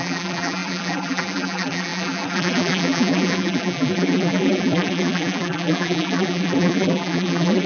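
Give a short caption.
Airport ground-handling noise in several cut shots.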